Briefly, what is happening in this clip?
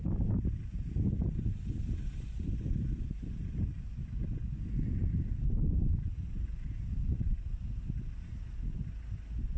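Wind buffeting the microphone, a heavy low rumble throughout.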